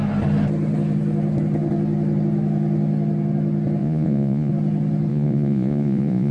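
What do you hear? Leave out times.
Diesel engines of fishing boats under way, running steadily at an even low drone.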